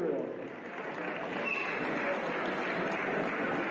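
An audience applauding, a dense and steady clapping that swells in as a man's amplified voice trails off at the start.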